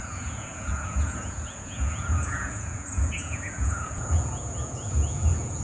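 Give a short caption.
Crow cawing: a quick run of about six caws.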